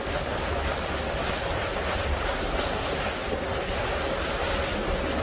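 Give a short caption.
Boat under way on open sea: wind buffeting the microphone and water rushing along the hull, over a steady engine hum.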